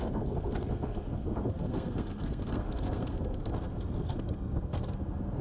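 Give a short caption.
Wiegand alpine coaster sled running down its twin steel tube rails: a loud, steady rolling rumble with frequent clicks and rattles from the wheels and sled.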